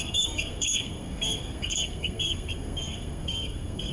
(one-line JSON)
{"title": "Hovedgade, Nexø, Denmark - Flying oystercatcher", "date": "2017-05-14 11:46:00", "description": "Flying oystercatcher, passing in front of recorders. Low mud sound. Some wind noise on the mics.\nPassage d’huîtrier pie. Faible bruit de vase. On peut entendre le vent sur les microphones.", "latitude": "55.03", "longitude": "15.12", "altitude": "1", "timezone": "Europe/Copenhagen"}